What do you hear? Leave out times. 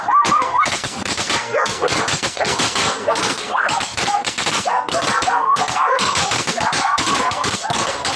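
A crackling firework cake (GLK Crackling Assault) firing.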